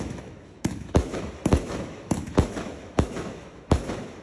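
Clobbering Time 259 firework firing a rapid volley of sharp bangs, about two a second, each trailed by a fading crackle. The volley stops near the end.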